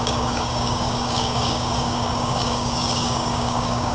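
Steady low room hum with a constant faint tone, one light clink of cutlery on a plate just after the start, and faint high chirps in the middle.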